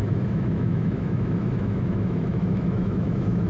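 Steady road and engine noise inside a moving car's cabin, an even low drone.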